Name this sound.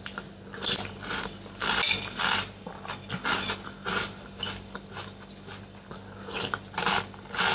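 chewing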